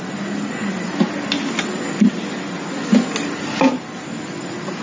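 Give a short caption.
A hand tool punching holes through the bottom of an upturned used can.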